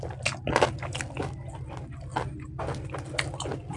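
Close-miked chewing and biting of spicy pork ribs with rice and gravy eaten by hand: a run of irregular sharp clicks and smacks, over a steady low hum.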